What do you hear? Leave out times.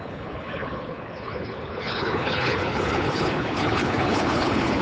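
Airliner engines during a landing.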